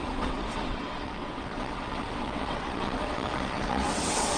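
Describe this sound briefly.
SBB Re 460 electric locomotive and its coaches running slowly along a station platform.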